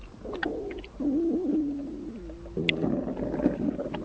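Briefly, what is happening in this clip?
Stomach rumbling and gurgling.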